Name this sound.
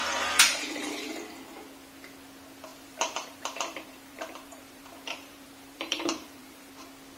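liquid pump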